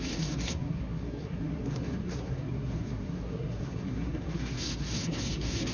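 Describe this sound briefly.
Fine-grit sandpaper rubbed by hand back and forth along a wooden shovel handle.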